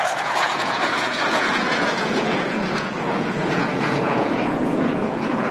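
Loud, steady jet engine noise from a military jet climbing overhead while trailing display smoke.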